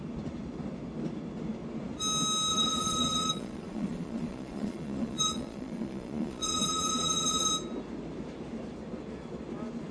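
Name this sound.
train whistle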